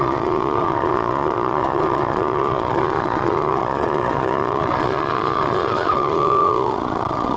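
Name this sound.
motorcycle engine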